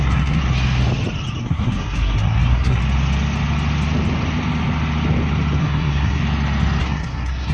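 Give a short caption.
Heavy diesel truck engine running.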